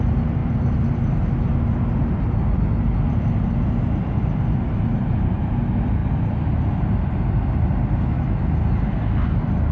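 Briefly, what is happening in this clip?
Steady low rumble of funfair background noise from distant ride machinery.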